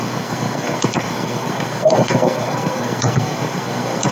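Computer mouse clicking: four faint pairs of quick clicks, about a second apart, over near silence.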